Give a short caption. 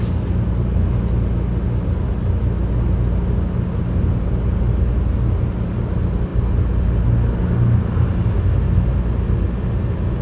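Steady low mechanical hum with an even background hiss: the drone of a restaurant kitchen's machinery.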